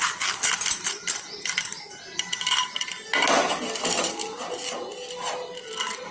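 Dry split chickpeas (chana dal) poured from a steel bowl into a steel vessel of grains: a rapid patter of small hard clicks as the lentils land, with one louder knock about halfway through, then a few scattered clicks as the last grains are scraped out.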